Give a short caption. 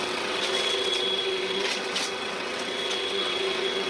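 Hoover upright vacuum cleaner running steadily on carpet, its motor and brushroll giving a constant whine.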